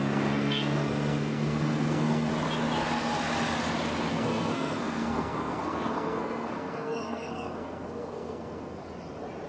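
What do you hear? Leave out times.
Jet engines of an Airbus A330 running loud and steady as it moves along the runway before take-off, with a low hum under the roar.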